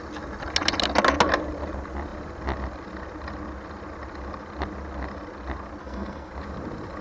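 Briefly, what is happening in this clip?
A 2020 Trek Dual Sport 4 hybrid bicycle being ridden: a steady low rumble of wind and tyres.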